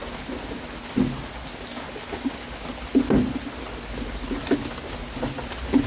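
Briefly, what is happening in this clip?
Hands working a washing machine's suspension rod into its corner mount: soft clicks and knocks of plastic and metal.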